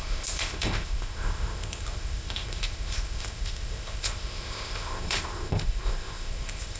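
Scissors snipping through waxed candle wick, a series of short sharp snips at irregular intervals over a low steady hum.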